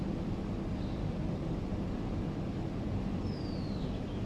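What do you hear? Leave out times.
MTR Tuen Ma Line electric trains running through the station behind platform screen doors: a steady rumble of wheels and motors.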